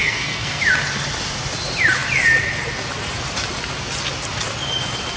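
A bird calling: about five short whistles, each sliding down in pitch and then holding briefly, over a steady low hum.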